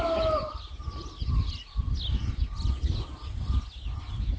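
Chickens calling, with one long held call that ends about half a second in, followed by short high chirps of small birds.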